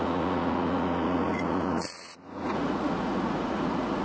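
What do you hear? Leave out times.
Steady mechanical hum with light metallic clinks and clicks as steel parts and clamps are handled during fabrication.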